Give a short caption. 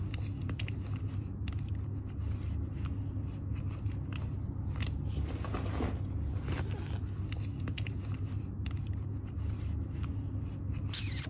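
A fabric bag and its metal strap buckle being handled: scattered rustles, small clicks and scrapes.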